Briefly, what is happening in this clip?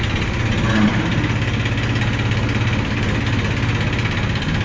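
Tractor diesel engine running steadily close by, a rapid, even clatter over a low hum.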